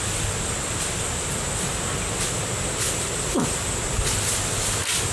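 Steady bamboo-forest ambience with a faint, constant high insect hum. About three and a half seconds in there is a short falling cry, and about a second later a sharp crackle of a bare foot landing on dry bamboo leaf litter.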